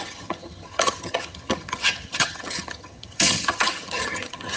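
Irregular sharp clicks and knocks of hands and parts being worked on a loose steering column, with the loudest clatter about three and a half seconds in.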